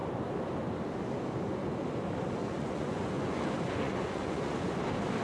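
Ocean surf: large waves breaking, a steady rush of whitewater.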